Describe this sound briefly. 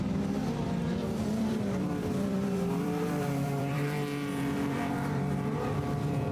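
Off-road 4x4 engines revving hard as they charge up a sand dune, held near the rev limiter, the pitch wavering quickly up and down in places.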